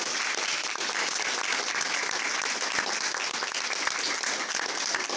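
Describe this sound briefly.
Audience applauding steadily right after a lecture ends, a dense mass of many hands clapping that starts suddenly.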